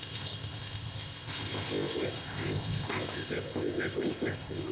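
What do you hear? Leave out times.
Drumstick pieces and vegetables sizzling in oil in an aluminium pot while being stirred and scraped with a wooden spatula.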